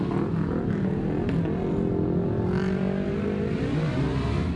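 Motorcycle engine running steadily while under way.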